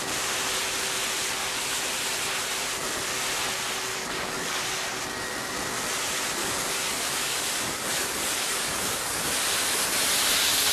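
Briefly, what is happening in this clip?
Electric motor and propeller of an Ares Gamma Pro RC plane, heard from a camera mounted on the aircraft beside the prop: a steady hum under heavy wind rush.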